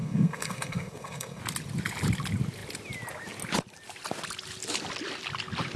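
A dog pawing and splashing in a shallow muddy puddle: irregular sloshing of water and mud with small splashes and clicks. One sharp knock stands out just before three and a half seconds in.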